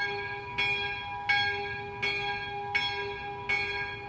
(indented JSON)
{
  "title": "Longsdorf, Tandel, Luxemburg - Longsdorf, Ermitage, bells",
  "date": "2012-08-07 12:00:00",
  "description": "An der Longsdorfer Ermitage an einem windigen Sommer Tag. Der Klang der 12 Uhr Glocken.Im Hintergrund Kinderstimmen.\nAt the Longsdorf Ermitage on windy summer day. The sound of the 12 o clock bells. In the background voices of childen.",
  "latitude": "49.90",
  "longitude": "6.21",
  "altitude": "303",
  "timezone": "Europe/Luxembourg"
}